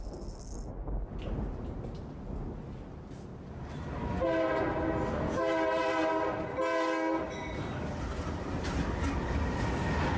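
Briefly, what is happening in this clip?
Diesel freight train rumbling as it approaches.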